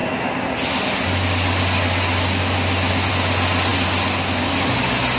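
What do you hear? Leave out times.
Compressed-air paint spray gun hissing steadily while spraying paint onto a car body.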